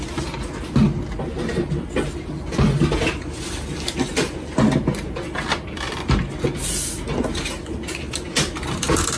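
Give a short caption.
Plastic covers and parts of a Zebra card printer being handled and set down on a wooden desk: scattered knocks and clicks.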